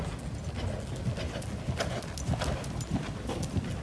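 A horse's hooves striking sand arena footing at a canter: a run of soft hoofbeats, a few a second.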